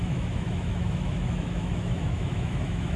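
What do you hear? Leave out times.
Steady low rumble with a hiss above it from a large car ferry's engines and deck machinery, heard from the open deck as the ship gets under way from its berth.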